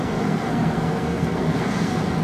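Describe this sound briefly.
Steady mechanical hum and hiss of commercial kitchen equipment around a gas range with a lit burner.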